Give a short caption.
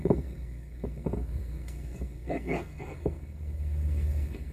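Handling noise from a handheld camera.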